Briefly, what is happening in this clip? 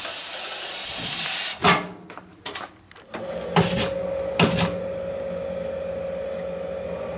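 Valve seat cutting machine running a multiple-angle seat cutter in a Harley shovelhead cylinder head.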